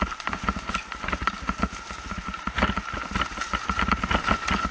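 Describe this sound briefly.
Mountain bike descending a rough, leaf-covered dirt trail: a dense, fast clatter of the bike rattling over bumps and roots, with tyres crunching through dry leaves.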